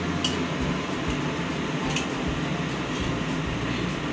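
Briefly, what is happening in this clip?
Kachoris deep-frying in hot oil in a steel kadai, a steady sizzle. A metal utensil clinks against the pan a few times.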